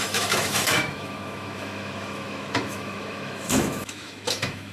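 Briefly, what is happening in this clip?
A metal baking pan is set onto the rack of a Beko built-in oven and the oven door is shut. It makes a string of clanks and knocks.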